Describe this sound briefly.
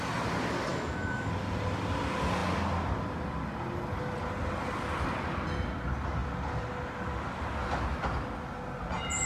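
Street traffic and a tram passing, with a steady low rumble.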